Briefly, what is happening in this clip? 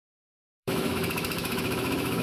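Small single-cylinder diesel engine running steadily, driving a coconut husk peeling machine.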